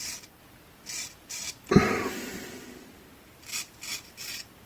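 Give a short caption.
Gold Dollar straight razor scraping through lathered beard stubble.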